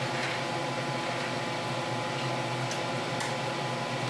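A metal muffin tin slid onto an oven rack, with a few light metal clicks, over a steady electrical hum.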